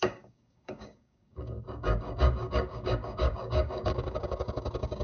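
Jeweller's saw with a spiral wax blade cutting through a block of carving wax, rasping back and forth. A couple of short strokes come first, then steady sawing from about a second in, the strokes getting quicker and more even near the end.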